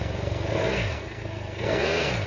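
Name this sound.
motorcycle engine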